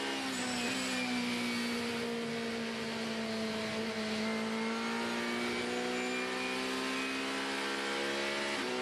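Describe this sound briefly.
Ferrari 458 GT2 race car's V8 engine heard from inside the cockpit, at full race pace: its pitch climbs and falls steadily, with sudden steps at the quick gear changes.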